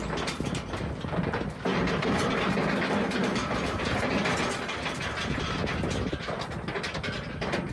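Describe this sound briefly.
Tractor-drawn Kivi-Pekka stone picker at work in a stony field: a dense mechanical clatter and rattle of stones being raked into the machine, over the tractor engine.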